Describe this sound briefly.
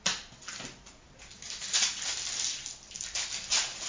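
Hockey trading cards handled by hand.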